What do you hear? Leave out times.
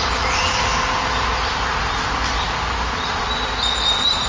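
Insects chirping in short high calls over a low outdoor background.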